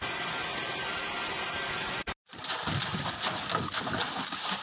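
Metal lathe running as a ball is turned with a cutting tool, an even, noisy hiss; it cuts off suddenly about two seconds in. After a short silence come outdoor voices and handling noise.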